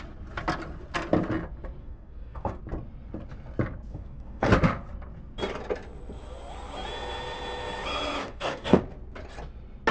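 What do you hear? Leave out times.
Knocks and clatter of a Siemens 30-circuit panel's metal enclosure being handled and set against the wall.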